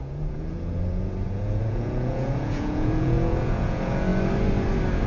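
2020 Nissan Sentra's 2.0-litre inline-four with CVT accelerating, heard from inside the cabin: an engine drone that climbs gradually in pitch and loudness, with road noise underneath.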